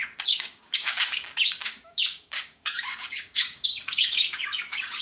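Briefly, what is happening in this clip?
Budgerigars chattering: a busy, almost continuous warble of chirps, squawks and sharp clicks, broken by a few short pauses.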